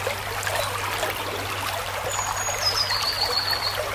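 Shallow stream running over a stony bed: a steady rush and babble of water. About halfway through, a high thin whistle falls in pitch over about a second. The sound cuts off suddenly at the end.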